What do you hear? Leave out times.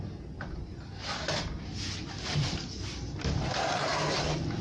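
Clicks and knocks of a CRT television's circuit board and plastic chassis being handled and fitted back into the set.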